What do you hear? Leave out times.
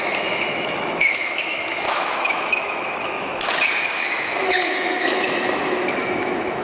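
Badminton rally: sharp clicks of rackets hitting the shuttlecock, along with frequent short high squeaks of shoes on the court floor, in a large hall.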